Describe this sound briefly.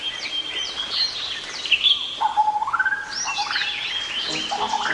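Birds singing and chirping, many short overlapping calls and whistles, two of them rising slurs.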